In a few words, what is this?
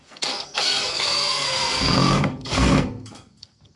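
cordless drill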